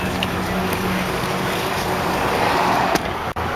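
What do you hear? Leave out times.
A motor vehicle's engine running steadily with a low hum.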